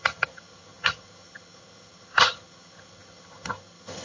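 A few sharp plastic clicks, five in all and the loudest about two and a half seconds in, as a plastic pry tool is worked under the edge of a BlackBerry Classic's back cover.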